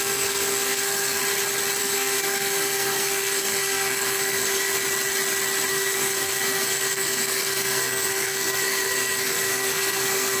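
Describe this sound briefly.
Line-boring rig running steadily, its motor turning the boring bar as it cuts the welded-up bearing bore in a windmill gearbox head, with a constant whine.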